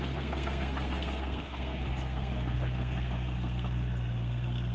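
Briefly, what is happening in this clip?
Heavy diesel engine of earthmoving machinery running under varying load, its pitch shifting up and down a little.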